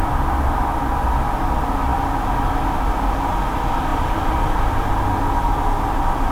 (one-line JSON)
{"title": "Utena, Lithuania, big metallic sculpture drone", "date": "2021-03-25 18:10:00", "description": "Metallic sculpture in the yard of art school. Multichanel recording: omni, contact, geophone.", "latitude": "55.50", "longitude": "25.59", "altitude": "112", "timezone": "Europe/Vilnius"}